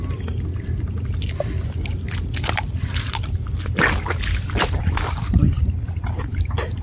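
Hands squelching and splashing in wet mud and shallow water while digging into a crab burrow, with scattered wet smacks, the sharpest about four and a half seconds in, over a steady low rumble.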